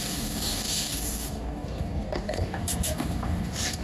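Rustling and scattered light clicks in the wood-shaving litter of a chicken coop, as chickens scratch and move about on it.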